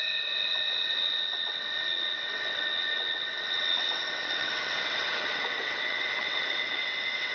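Freight cars rolling past close by, their steel wheels squealing in several steady high pitches over the rumble and clatter of the train. The strongest squeal fades about halfway through as a lower squealing pitch grows.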